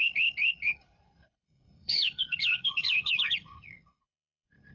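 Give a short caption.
Orange-headed thrush (anis merah) singing.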